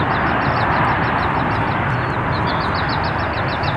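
Steady jet noise from a Boeing 777-300ER's GE90 engines as the airliner comes in to land. Over it a small bird trills in quick, high chirps, pausing for about a second in the middle.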